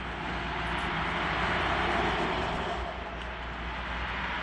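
Rushing noise of a passing vehicle, swelling to a peak about two seconds in and easing off.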